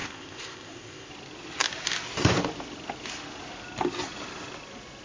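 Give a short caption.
Cardboard toy boxes being handled inside a cardboard shipping box: faint taps, scrapes and rustles in a few short clusters.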